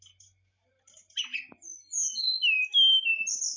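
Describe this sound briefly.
Brown-chested jungle flycatcher (sikatan rimba dada coklat) singing in short bursts of varied high whistles and trills separated by brief pauses.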